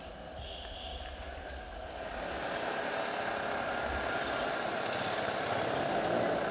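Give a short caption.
Road traffic: vehicle engines running and passing by on a street.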